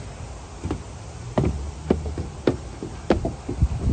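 Footsteps on wooden deck boards: a run of short, hollow knocks, roughly one every half second to second, from about a second in.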